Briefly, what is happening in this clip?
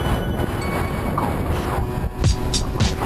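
Steady wind rush over the microphone with road and engine noise from a motor scooter riding at speed in traffic.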